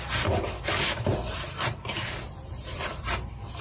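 A hand kneading mashed boiled potato and cooked semolina in a bowl: soft squishing and rubbing of the dough, with two short knocks against the bowl in the first second and a half.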